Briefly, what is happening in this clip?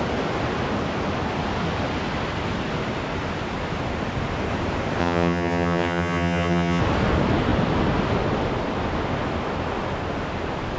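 Ocean surf breaking and washing up a sandy beach.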